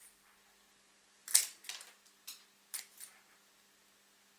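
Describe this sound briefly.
Scissors cutting an ice-cream stick: a series of sharp snips and blade clicks.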